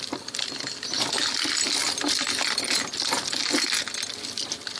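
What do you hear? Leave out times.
Rustling with many irregular small clicks and clinks, typical of the recording phone being handled or carried while covered.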